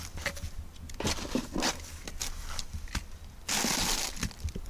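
Hands rummaging through a hard-sided cooler: aluminium drink cans knock and clink against each other, and a plastic produce bag crinkles loudly for about half a second nearly four seconds in.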